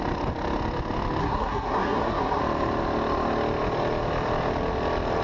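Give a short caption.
Go-kart engine heard from onboard at racing speed, its pitch rising and falling again and again as the kart speeds up and slows through the corners, with a few brief dips in loudness.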